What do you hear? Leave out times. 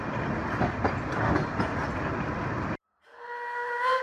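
Narrow-gauge steam train running, heard from the compartment directly behind 1901 NA class 2-6-2 tank locomotive No. 6: a steady rumble with the clicking of wheels over rail joints.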